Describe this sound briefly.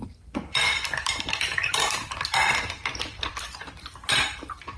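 A person chewing and biting food, with crunchy bites of fried milkfish, rice and mussels, and now and then a light clink of a spoon or shells against a glass dish.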